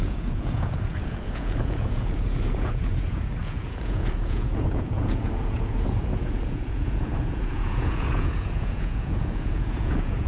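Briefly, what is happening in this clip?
Wind rumbling on the microphone of an action camera mounted on a moving bicycle, over city street traffic.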